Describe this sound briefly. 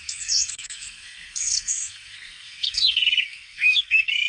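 Songbirds singing.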